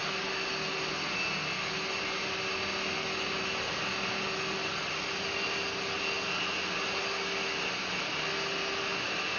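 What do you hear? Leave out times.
Handheld electric core drill running steadily, its core bit boring through the concrete wall of a sump: a constant motor whine over steady grinding noise.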